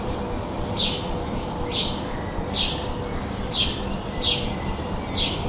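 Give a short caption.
Rainforest animal calls.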